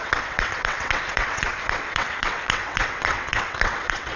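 Congregation applauding, with one close, loud clapper keeping a steady beat of about four claps a second over the general clapping.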